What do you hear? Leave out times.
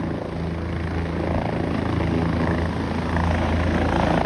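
Helicopter rotor and engine noise, loud and steady: one helicopter running on the pad and lifting off.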